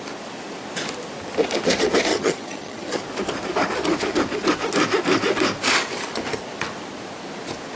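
A mouthful of pizza being chewed close to the microphone: crackly, crunchy chewing that starts about one and a half seconds in and goes on for about four and a half seconds.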